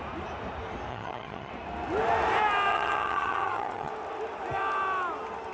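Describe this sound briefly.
Football stadium crowd.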